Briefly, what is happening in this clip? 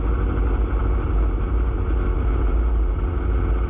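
A motor vehicle's engine running steadily while travelling along a road, with heavy wind rumble on the microphone.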